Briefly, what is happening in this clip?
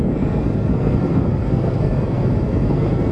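Triumph Tiger motorcycle running at a steady road pace, its engine note rising and falling a little, under a heavy rush of wind and road noise.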